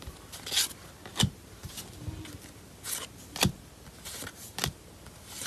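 Baseball trading cards being flipped through by hand, each card slid off the stack with a soft, faint swish or click. There are about seven of them, spaced roughly half a second to a second apart.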